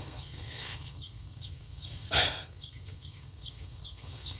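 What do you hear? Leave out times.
Field insects calling steadily.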